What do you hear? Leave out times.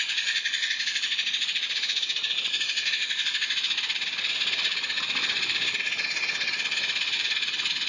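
Small 16mm-scale live-steam locomotive running at close range, giving a loud, steady, high-pitched hiss of steam.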